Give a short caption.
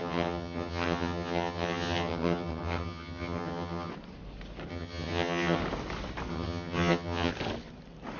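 Plastic tarp rustling and crinkling in irregular surges as it is handled and pulled off a trailer load of scrap bikes.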